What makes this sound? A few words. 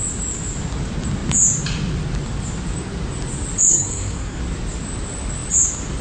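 bird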